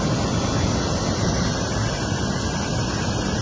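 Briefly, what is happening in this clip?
Bell 407 helicopter's turbine engine and rotors running steadily, a constant rush of noise with a thin high whine.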